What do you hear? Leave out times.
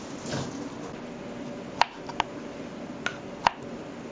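A chef's knife slicing through a peeled kiwi and knocking on a wooden cutting board.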